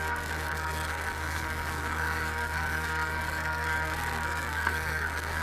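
Sea-Doo XP 787 jet ski's two-stroke twin engine running steadily at a constant cruising throttle, with no change in pitch.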